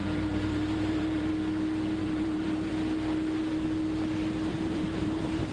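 Motorboat engine running under throttle at a steady pitch, with wind and water rushing past as the boat speeds across open water.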